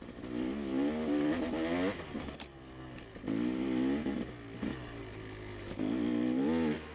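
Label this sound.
dirt bike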